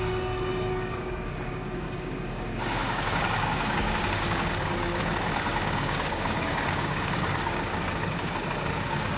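Motor vehicle engine running steadily with a low rumble. A louder rushing noise joins it abruptly about two and a half seconds in.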